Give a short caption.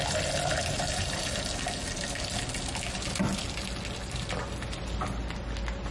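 Cooked elderberry liquid poured from a stainless steel pot through a fine mesh strainer into a plastic bowl.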